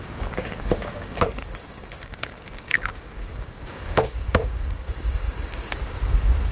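Eggs handled in a plastic egg case and cracked into a pot of ramyeon: scattered sharp clicks and knocks, the loudest two close together a little past halfway, over a low rumble that comes in about halfway through.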